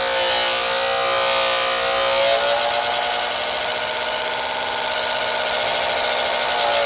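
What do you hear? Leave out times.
Vintage Proctor Silex blender motor running flat out, being run until it burns out.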